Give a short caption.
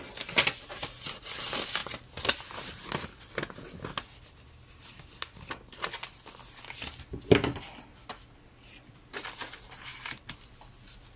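Paper and stickers being handled and folded on a cutting mat: scattered rustles, light taps and clicks.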